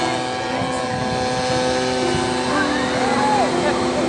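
Engine and propeller of a homemade light aircraft droning steadily as it flies over the sea, with people's voices nearby.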